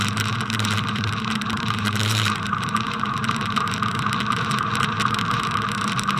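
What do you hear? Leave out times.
Steady rolling and rattling noise of a bicycle riding over packed snow, picked up by a camera mounted on the bike, with a few sharp knocks.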